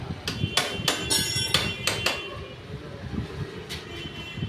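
Hammer blows on a Honda Aviator scooter's main axle, driving the greased axle back in through new bushes: about five sharp metal-on-metal strikes with a short ring in the first two and a half seconds, then one lighter tap near the end.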